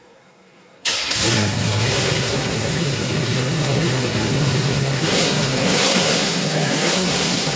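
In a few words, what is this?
car engine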